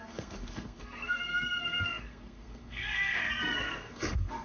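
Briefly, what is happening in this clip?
A cat yowling: a series of long, drawn-out meows, one after another, with one sharp knock between them.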